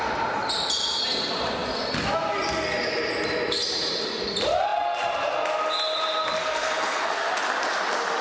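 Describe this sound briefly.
Live basketball game in a gym hall: the ball bouncing on the court floor, with short sneaker squeaks and players' shouts, all echoing in the large hall.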